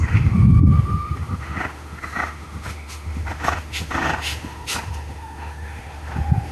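Horse's hooves thudding on turf as it lands a show jump and canters away, the heaviest thuds in the first second, then lighter hoof clicks. A faint steady tone slowly falls in pitch behind it.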